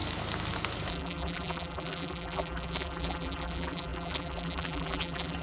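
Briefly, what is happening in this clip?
Potato wedges and sticks shallow-frying in oil in a frying pan: a steady sizzle full of fine crackles and pops.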